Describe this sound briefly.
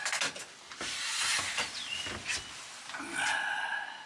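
Tape measure and hands working on a plywood van floor: scrapes, rustles and knocks as the tape is pulled out and laid across the boards.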